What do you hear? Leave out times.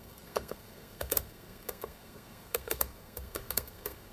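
Typing on a computer keyboard: irregular keystroke clicks in short runs with small pauses between words.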